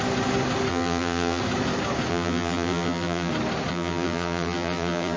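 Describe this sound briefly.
Nissan diesel engine of a Tadano 50.5-ton telescopic truck crane running steadily with an even clattering pulse.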